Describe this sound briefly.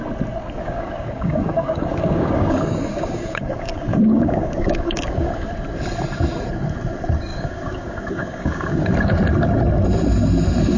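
Scuba diving sounds heard through an underwater camera housing: water splashing as the camera goes under.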